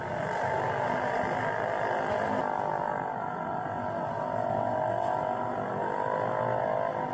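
Street traffic noise: a steady hum of vehicle engines passing on the road.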